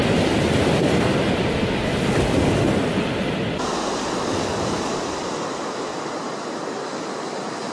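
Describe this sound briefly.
Ocean surf washing in waves, with wind on the microphone.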